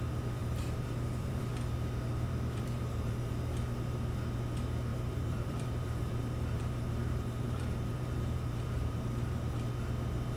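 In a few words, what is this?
hum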